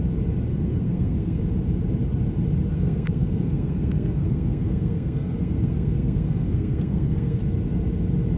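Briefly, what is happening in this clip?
Steady low rumble of a Ryanair Boeing 737's engines and airframe heard inside the passenger cabin as the jet taxis on the ground before the takeoff roll.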